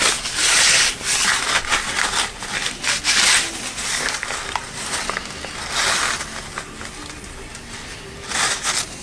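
Plastic crinkling and rustling as thin spring-steel wire is handled in and out of a clear plastic tube, in short irregular bursts with a few light knocks, the loudest about two seconds in.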